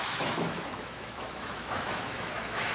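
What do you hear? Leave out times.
Ice hockey play: a few sharp knocks from sticks and puck.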